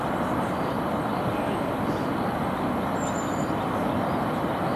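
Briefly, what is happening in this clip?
Steady, even hum of distant city traffic heard from high above.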